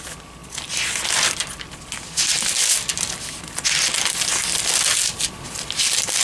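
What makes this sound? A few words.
book pages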